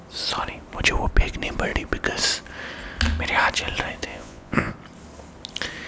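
A man whispering close to the microphone, with one sharp click about one and a half seconds in.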